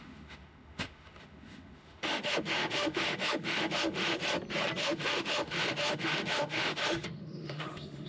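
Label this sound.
hammer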